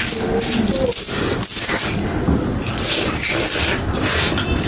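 Raw sugar cane being bitten, its rind torn off with the teeth and the fibrous stalk chewed, making irregular crunching and tearing sounds.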